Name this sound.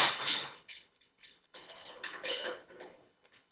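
ratchet wrench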